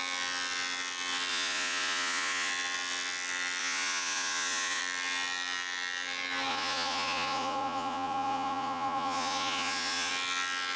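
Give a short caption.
Record Power planer-thicknesser running with a steady whine.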